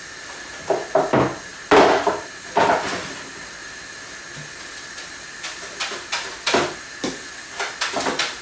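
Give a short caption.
Irregular knocks and clacks as a long-handled floor-cleaning pole is worked over a tiled kitchen floor, with a few sharper, louder knocks. A faint steady high whine runs underneath.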